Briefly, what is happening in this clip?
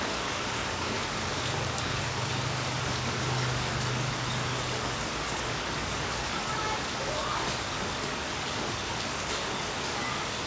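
Steady rain falling on paving and roofs, an even, unbroken hiss.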